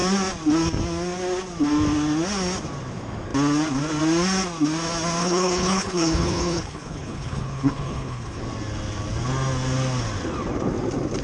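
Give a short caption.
1996 KTM 125 SX's single-cylinder two-stroke engine running on the move, its pitch rising and falling with the throttle.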